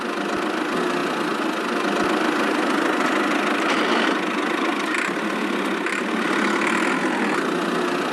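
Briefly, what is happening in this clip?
Miniature DIY toy tractor running steadily, giving a continuous mechanical running noise.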